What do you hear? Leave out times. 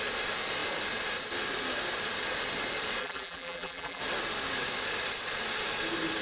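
Cordless drill running steadily as it turns a cardboard tube.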